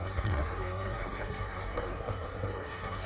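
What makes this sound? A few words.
wind noise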